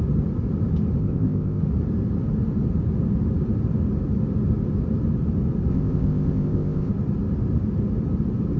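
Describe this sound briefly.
Steady low rumble inside the cabin of an Airbus A321-231 airliner: the noise of its IAE V2500 jet engines and airflow heard from a window seat, with a faint steady hum above it.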